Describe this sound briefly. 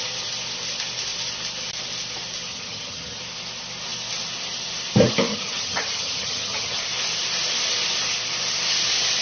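Mushrooms sizzling in hot oil in a stainless steel frying pan, stirred with a metal spatula that scrapes and clinks against the pan.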